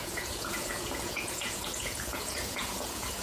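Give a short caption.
Spinach and urad dal vadas deep-frying in a kadai of hot oil on medium heat: a faint sizzle with scattered small pops and crackles of bubbling oil.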